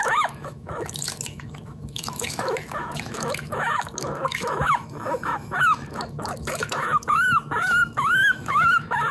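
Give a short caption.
Guinea pig squeaking ("pui pui") over and over while being washed in a basin of water.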